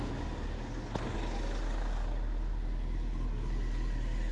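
A Peugeot people carrier drives slowly past at close range, a low engine and tyre rumble that grows a little louder about a second in. There is a brief click just over half a second in.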